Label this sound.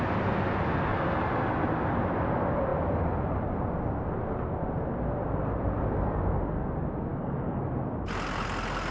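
traffic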